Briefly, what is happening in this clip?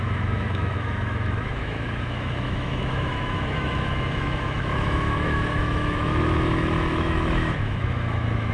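Suzuki KingQuad 750 ATV's single-cylinder engine running while riding, its note rising and falling several times as the throttle changes, with a higher whine gliding over it.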